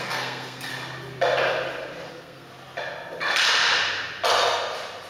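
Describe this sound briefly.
Hand work on laminate flooring planks.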